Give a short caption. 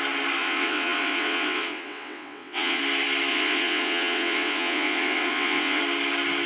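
Union Pacific 844's Hancock three-chime steam whistle, blown in the grade-crossing signal: long, long, short, long. Each blast is one steady chord. A rush of steam and running noise from the passing 4-8-4 locomotive fills the gap before a final long blast.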